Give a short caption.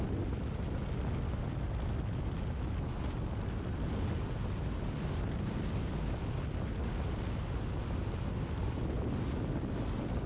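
Steady wind noise on the microphone with the low road and engine rumble of a car driving along a road.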